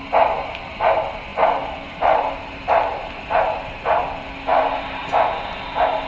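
Simulated steam exhaust chuffing from the sound system of a Broadway Limited Paragon 3 HO-scale 2-10-4 steam locomotive running along the track, an even beat of about one and a half chuffs a second.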